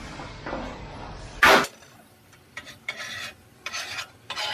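Hand tools worked on a steel plate: one loud, sharp knock nearly two seconds in, then several short scraping strokes of metal on steel.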